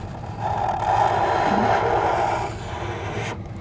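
Sharpie marker tip drawing a curved line on marker paper: a faint, steady scratching that starts about half a second in, lasts about two seconds, then goes softer before stopping.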